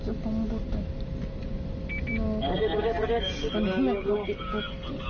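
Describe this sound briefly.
Road noise heard from inside a moving car.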